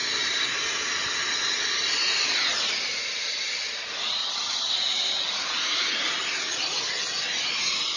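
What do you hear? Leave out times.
Air-acetylene torch flame hissing steadily while it heats a copper line set joint at a service valve for brazing.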